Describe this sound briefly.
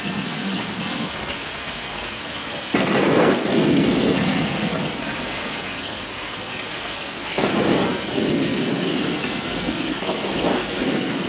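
Thunderstorm: steady rain with four rolls of thunder.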